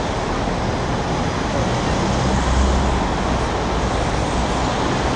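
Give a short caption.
Road traffic at a busy city crossing: cars, a taxi and a bus passing.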